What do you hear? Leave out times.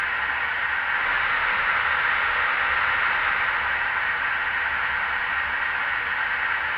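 Steady rush of air and fan noise on the flight deck of a powered-up Boeing 777.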